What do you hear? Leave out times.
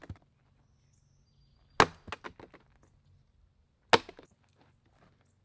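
A Gransfors Bruks carpenter's axe splitting firewood on a chopping block.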